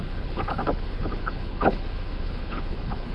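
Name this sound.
water lapping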